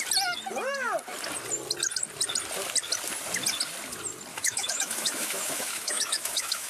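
A din of high-pitched twittering and squealing calls from a wild dog pack and spotted hyenas, over splashing water. About a second in, one loud squeal rises and falls in pitch.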